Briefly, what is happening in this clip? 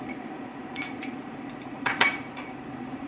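Small ceramic bowls clinking and tapping against the rim of a larger china bowl as marinade ingredients are tipped out of them.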